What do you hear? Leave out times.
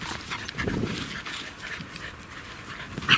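A Pembroke Welsh corgi panting in short, uneven breaths as it runs and trots on dry grass.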